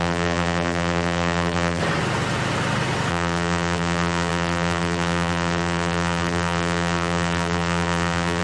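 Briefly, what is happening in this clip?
The Ford LGT 165's 16 hp Kohler K341 single-cylinder engine runs steadily, driving the freshly repaired two-stage snowblower.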